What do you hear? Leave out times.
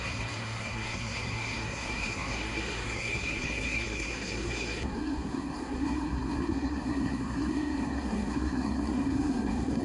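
ProCharger F1A-supercharged 4.6-litre V8 of a Mustang SVT Cobra 'Terminator' running at idle, its level swelling and easing gently.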